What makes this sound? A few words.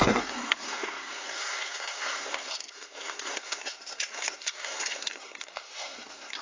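handling noise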